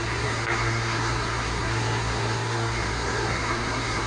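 Steady low mechanical hum, with one light click about a second in.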